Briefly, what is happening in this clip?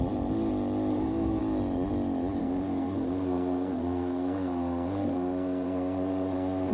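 Chainsaw running at full throttle, making the back cut through the top of a spruce trunk, its pitch wavering under load.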